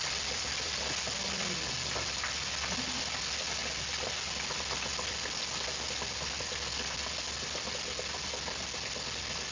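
Pork chops deep-frying in an electric deep fryer, the hot oil bubbling and sizzling steadily.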